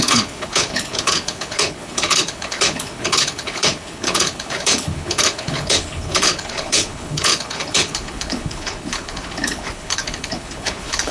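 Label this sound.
clock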